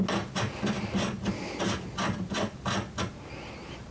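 Cotterless crank removal tool being screwed by hand into a Sinclair C5 pedal crank: faint, repeated scraping strokes of metal on metal, about three a second, stopping about three seconds in.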